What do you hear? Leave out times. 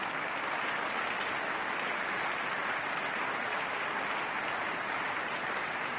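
Members of parliament applauding.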